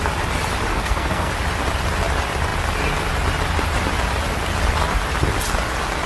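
Steady rain falling on wet ground, a constant even hiss of drops.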